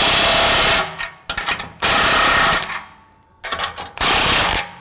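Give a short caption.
Cordless impact wrench hammering the nuts tight on exhaust pipe clamps.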